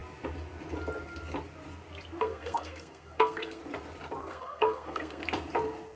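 A spatula stirring rice and peas in water in a stainless steel pot: sloshing water and scraping, with several knocks against the pot that ring briefly.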